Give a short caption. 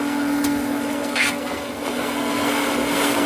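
Steady machinery drone of the ship MS Fram under way: one held humming tone over a hiss.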